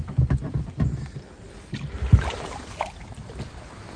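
A run of dull knocks and thumps from people and gear moving in a small fishing boat. The loudest comes right at the start and another strong one a little over two seconds in, and lighter clatters follow.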